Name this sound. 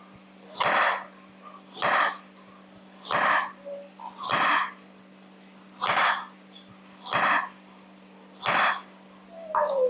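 knife chopping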